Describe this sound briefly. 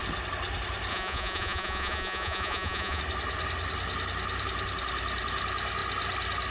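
Komatsu crawler bulldozer's diesel engine running steadily, working as the dozer pushes soil and mud.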